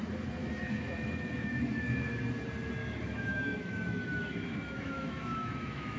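Trolleybus electric traction motor whining, its pitch falling slowly and steadily as the motor winds down, over a steady low rumble of the ride heard from inside the cabin.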